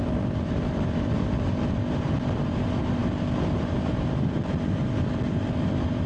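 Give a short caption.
Kawasaki Ninja 400's parallel-twin engine running at a steady highway cruise, holding an even note, with heavy wind rush over the microphone.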